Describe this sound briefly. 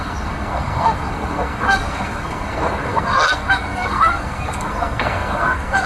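A flock of Canada geese honking: many short calls overlapping throughout.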